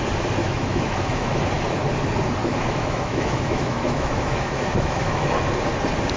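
Coromandel Express passenger coach running at about 128 km/h, a steady rumble of wheels on rails with the rush of air through the open coach door. One single knock about five seconds in.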